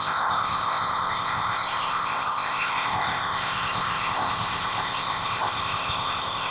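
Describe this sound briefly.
Steam hiss from the sound decoder of an Nn3 model steam locomotive, played through the small speaker in its tender.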